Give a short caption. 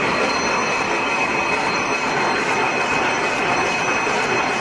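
Automatic barbed-wire making machine running steadily: a loud, dense mechanical noise with a steady high-pitched whine over it.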